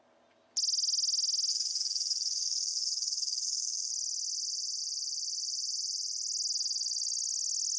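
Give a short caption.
Keychain personal security alarm sounding a loud, piercing high-pitched shriek.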